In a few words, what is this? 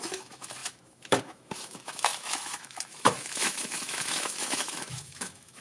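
bubble wrap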